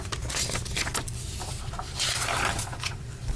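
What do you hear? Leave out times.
A page of a paperback picture book being turned.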